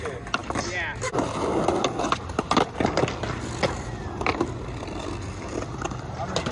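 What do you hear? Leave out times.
Skateboard wheels rolling on smooth concrete, broken by sharp cracks of the tail popping and the board landing as flatground tricks are tried.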